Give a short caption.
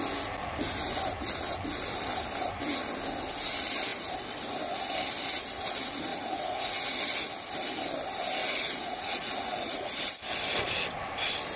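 A homemade wood lathe running.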